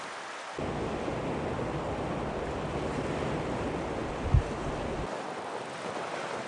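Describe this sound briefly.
Steady outdoor noise of wind and small waves washing on a stony shore.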